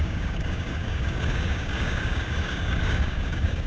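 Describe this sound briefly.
Cruiser motorcycle riding at a steady cruising speed, its engine running without a break under heavy wind rush on the microphone.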